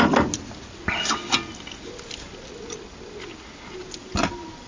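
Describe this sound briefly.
Metal clicks and knocks as the standard tumbler cluster gear is worked off its stud on a Myford ML7 lathe's gear train and handled, with the lathe stopped.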